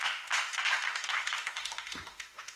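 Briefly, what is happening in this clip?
Audience applauding.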